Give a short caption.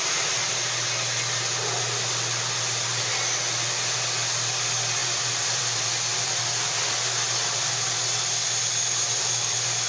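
Steady industrial machinery running: a constant hiss over a low electric hum.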